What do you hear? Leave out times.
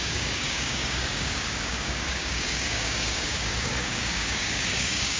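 Traffic on a wet road: tyre hiss from passing cars swells and fades several times over a steady background rumble.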